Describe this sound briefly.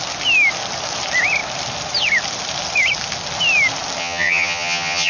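Steady rain with a cardinal singing over it.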